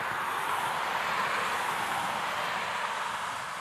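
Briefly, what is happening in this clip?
Embraer ERJ 170's twin turbofan engines at takeoff power during the takeoff roll.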